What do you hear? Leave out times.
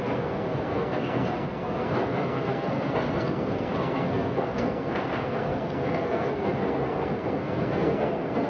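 R32 New York City subway train running through a tunnel and into a station: a steady rumble of steel wheels on rail with clicking over the rail joints.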